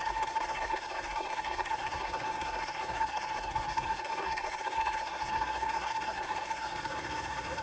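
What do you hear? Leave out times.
Cowells 90ME miniature lathe run by a 150-watt DC motor through belts and gears, with the longitudinal power feed engaged.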